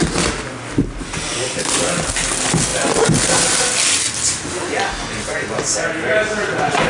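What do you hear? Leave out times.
Plastic shrink wrap crinkling and tearing as a sealed trading-card box is cut open and unwrapped, with small clicks and knocks as the box is handled.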